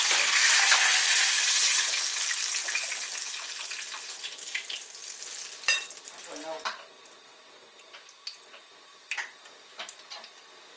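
Ricotta hand pies deep-frying in a pot of hot fat: a loud sizzle that gradually dies down over about seven seconds. Then light clinks of a metal spoon against the pot, with one sharp clink about five and a half seconds in.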